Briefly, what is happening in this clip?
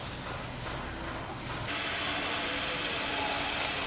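Cordless drill spinning a P400 sanding disc against a wet plastic headlight lens: a steady motor whir with a hissing scrape as the yellowed, oxidised top layer is sanded off.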